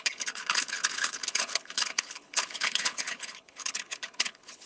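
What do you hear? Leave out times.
Rapid, irregular clicking and scratching of small hard parts being worked by hand.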